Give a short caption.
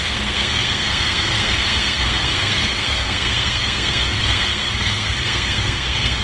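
Wind rushing over the microphone of a moving motorcycle, with the 1974 Honda XL250's single-cylinder four-stroke engine running underneath at road speed.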